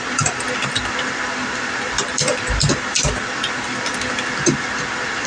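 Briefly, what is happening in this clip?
Irregular clicks of a computer keyboard being typed on, coming in short runs with pauses, over a faint steady hum.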